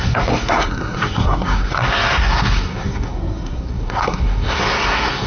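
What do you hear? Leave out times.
Thick paper pages of a colouring book turned by hand: about three soft swishes of paper sliding and flipping over, with a few light knocks.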